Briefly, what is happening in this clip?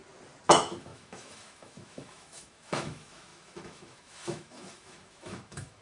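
Wooden rolling pin working a sheet of layered dough on a countertop, with irregular sharp knocks and clacks as the pin and hands strike the counter.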